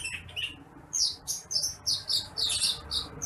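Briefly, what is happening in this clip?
Branjangan apung (titimplik), a lark, singing.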